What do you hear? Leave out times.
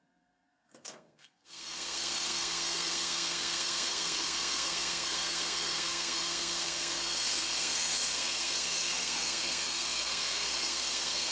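Belt grinder running, its abrasive belt grinding a steel knife blade: a steady hiss over the motor's hum.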